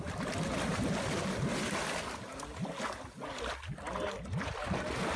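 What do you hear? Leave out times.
Hot spring water gushing from a pipe and splashing into a pool: a loud, steady rush of water.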